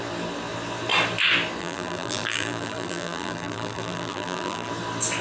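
A snooker shot: sharp clicks of the cue tip on the cue ball and of ball striking ball, two loud ones close together about a second in, a third about a second later, and a faint click near the end.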